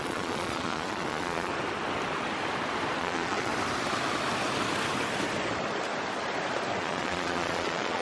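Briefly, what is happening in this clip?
Small mountain creek cascading over rocks past a log.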